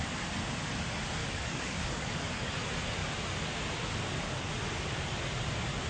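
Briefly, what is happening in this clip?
Steady rush of a mountain waterfall and its fast-flowing stream, an even wash of water noise with no breaks.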